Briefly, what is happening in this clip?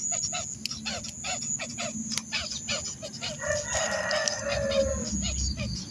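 Stray tortoiseshell cat meowing.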